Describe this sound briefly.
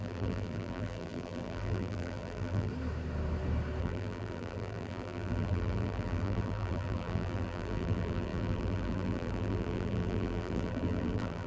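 Aircraft tow tractor's engine running steadily as it pulls a cradle-mounted jet engine off a trailer, its note swelling and easing a little with the load.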